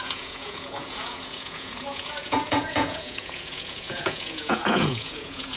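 Burger patties sizzling steadily in hot oil in a nonstick frying pan. A spatula knocks and scrapes against the pan a few times: twice about two and a half seconds in and more loudly about four and a half seconds in.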